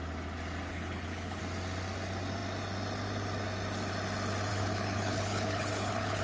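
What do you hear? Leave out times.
Dezzi H140T haulage tractor's diesel engine pulling three loaded cane trailers past at work.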